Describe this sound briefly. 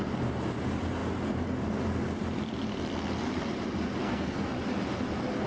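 A pack of small arena race cars running laps at race pace, their engines making a loud, continuous drone that swells and fades as cars pass.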